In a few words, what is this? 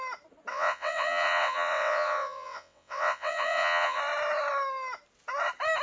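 rooster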